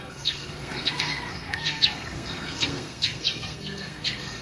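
Soft rustling and small snaps as bilimbi (kamias) fruit are pulled off the tree by hand, with scattered short high bird chirps throughout and a faint low hum underneath.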